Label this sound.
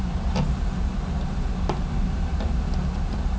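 screwdriver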